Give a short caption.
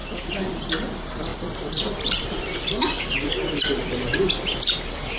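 Farmyard birds chirping.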